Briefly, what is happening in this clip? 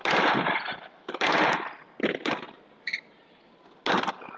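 A squash rally.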